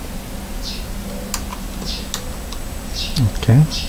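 A few scattered taps and clicks of a computer keyboard and mouse while a value is entered into a settings field.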